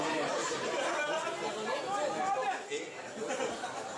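Spectators at a boxing match talking and calling out over one another, a steady babble of many overlapping voices.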